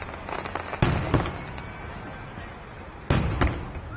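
Aerial firework shells bursting: two loud bangs about two seconds apart, each followed about a third of a second later by a smaller bang and a fading echo.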